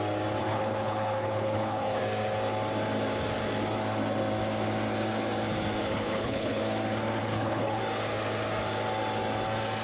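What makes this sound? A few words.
leaf blower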